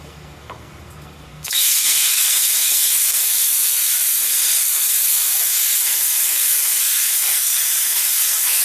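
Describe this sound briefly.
Plasma cutter cutting a circle out of metal plate.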